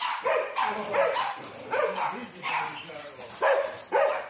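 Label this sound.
dog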